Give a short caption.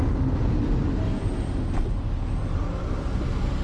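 Electric scooter riding along a city street: heavy wind and road rumble on the microphone.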